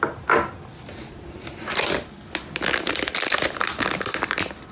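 Plastic packaging of a new ink cartridge crinkling as it is handled: two short rustles, then a dense run of crackles through the second half.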